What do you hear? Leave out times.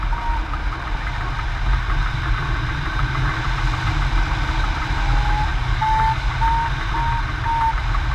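Wind rushing over the microphone of a hang glider in flight.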